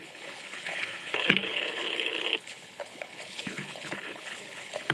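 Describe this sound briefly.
Water buffalo wading and grazing in shallow floodwater: water sloshing and trickling around their legs and muzzles.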